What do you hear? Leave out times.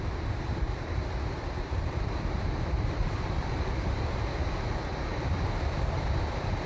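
Ocean surf breaking and washing in foam around a rock, under heavy wind noise on the microphone: a steady, loud rumble weighted to the low end.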